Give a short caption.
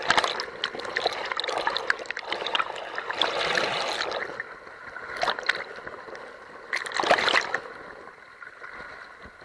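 Fast, swollen river water rushing and splashing right against a camera riding at the surface, the lens dipping in and out of the water.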